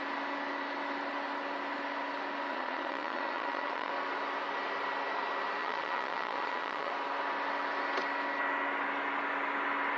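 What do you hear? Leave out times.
Case IH 7230 combine's diesel engine running steadily just after start-up, heard from inside the cab, with a steady whine on top of the engine note.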